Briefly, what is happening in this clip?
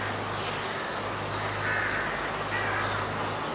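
Jungle ambience.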